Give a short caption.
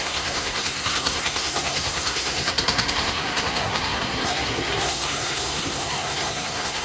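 Stationary diesel engine powering a bandsaw sawmill, running steadily with a fast, even beat and a constant hiss over it.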